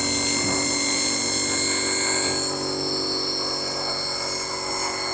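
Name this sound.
hair clippers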